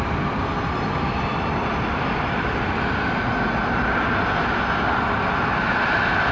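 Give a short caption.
Jet airliner engines running, a loud steady rush of noise with several high whining tones that drift slightly in pitch.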